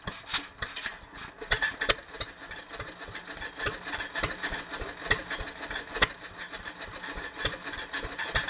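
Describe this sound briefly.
1928 Fairbanks-Morse 2 hp Model Z single-cylinder stationary engine running.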